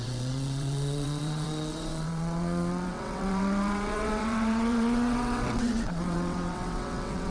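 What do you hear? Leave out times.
Nissan S13 fitted with a Z1 Touring exhaust accelerating hard, the engine note climbing steadily through the revs.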